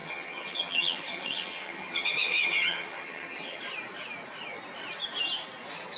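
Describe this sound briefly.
Red-wattled lapwing calling.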